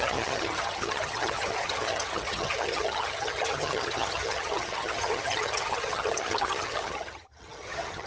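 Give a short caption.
Shallow river current flowing, a steady rush of water.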